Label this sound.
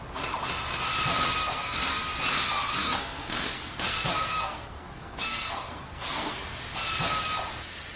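air tool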